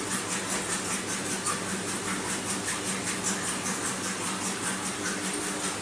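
LG commercial front-load washer with inverter direct drive running mid-cycle: a steady machine hum with a fast, even ticking on top, about four ticks a second.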